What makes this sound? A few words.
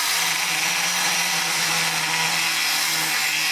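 angle grinder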